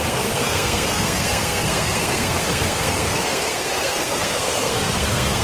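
A small waterfall, creek water pouring over a low rock ledge into a shallow pool, makes a steady rush and splash.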